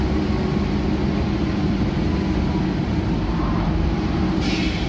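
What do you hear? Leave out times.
Scania N94UB bus's rear-mounted diesel engine running under way, heard from inside the saloon, with road and body noise.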